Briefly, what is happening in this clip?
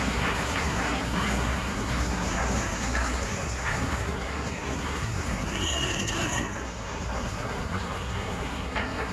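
Steady low engine rumble mixed with road traffic noise.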